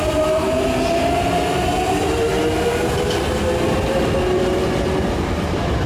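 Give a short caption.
Hankyu 8300 series electric train pulling out of the station.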